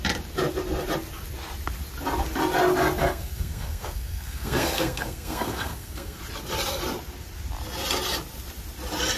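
Flat metal seekh kebab skewers scraping and clinking against the rim of a steel charcoal grill as they are turned over and shifted by hand, in a series of short, irregular scrapes.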